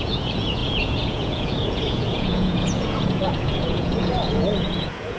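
Outdoor ambience: small birds chirping rapidly and repeatedly over a steady background hum of outdoor noise, which drops away about five seconds in.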